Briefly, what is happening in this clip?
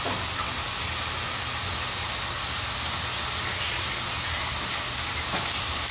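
Food sizzling as it fries in a pan: a steady hiss with faint scattered crackles.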